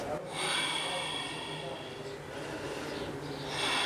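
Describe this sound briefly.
A woman breathing heavily: a few long, rushing breaths in and out, swelling and fading, as her breath settles after a vigorous flow.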